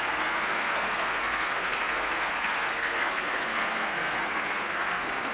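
Large audience applauding: dense, steady clapping with no let-up.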